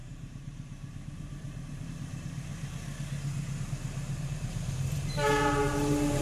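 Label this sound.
train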